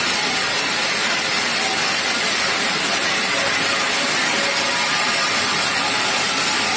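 DAFON kerbstone cutting machine's large circular diamond saw blade cutting through granite blocks under water spray: a steady, unbroken grinding noise.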